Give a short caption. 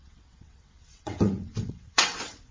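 Plastic toiletry bottles knocked over by a cat onto a bathroom counter.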